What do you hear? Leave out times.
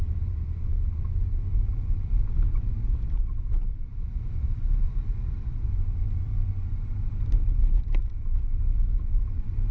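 Car's engine and road noise heard from inside the cabin while driving.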